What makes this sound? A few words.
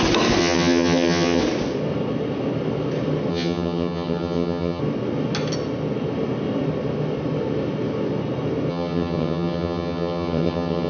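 power hammer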